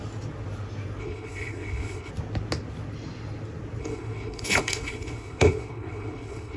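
Paper-craft handling: a card and cheesecloth fiddled with by hand and a glue stick rubbed across the card, with small ticks and a brief scrape. A single sharp click a little before the end is the loudest sound.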